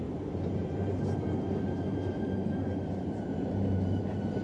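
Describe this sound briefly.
A steady low rumble with a faint high whine held over it, from something heavy and mechanical running continuously.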